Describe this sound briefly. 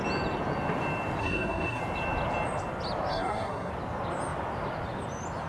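Fading rumble of a passenger train moving away down the line, with cars driving over the tracks at the crossing.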